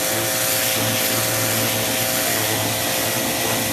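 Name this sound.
pressure washer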